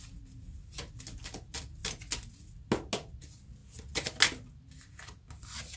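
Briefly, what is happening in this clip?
A deck of tarot cards shuffled by hand.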